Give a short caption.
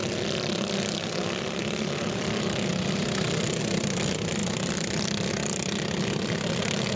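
Engines of several racing cage karts running together on a dirt oval, a steady, even engine drone.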